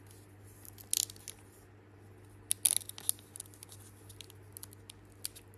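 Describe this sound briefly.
Foil Pokémon Scarlet & Violet–151 booster pack wrapper being handled and torn open, crinkling with a few sharp crackles at intervals, over a steady low hum.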